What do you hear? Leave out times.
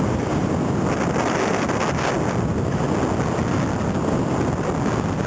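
Wind rushing over the microphone of a camera carried by a skier moving downhill: a loud, steady rush of noise.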